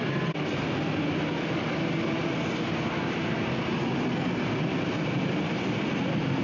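Steady, loud din of a large indoor arcade and go-kart hall: machines and background noise merging into one even noise with a faint low hum, with no single event standing out.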